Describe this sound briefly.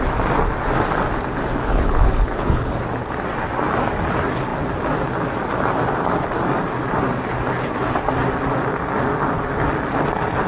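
Steady rolling noise of an electric mountain bike's tyres on a gravel road.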